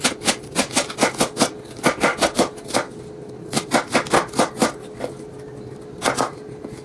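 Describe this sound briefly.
Chef's knife slicing green onions on a wooden cutting board.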